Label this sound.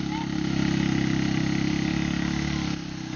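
ATV engine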